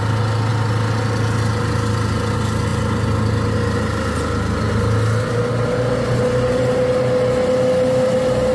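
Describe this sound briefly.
Heavy truck engine running steadily.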